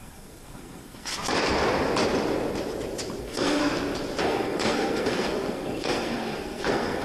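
Tennis ball struck by rackets and bouncing on the court, each hit echoing in an indoor hall. The first and loudest hit is about a second in, then a rally of sharper and fainter hits and bounces follows every second or two.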